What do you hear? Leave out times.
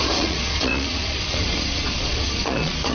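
Chicken pieces and chicken liver sizzling in a metal wok while a slotted metal spatula stirs them.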